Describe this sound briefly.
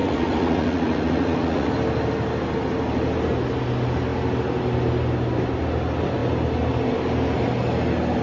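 JR West DEC741 diesel-electric inspection train departing and rolling past at low speed, its engines giving a steady drone.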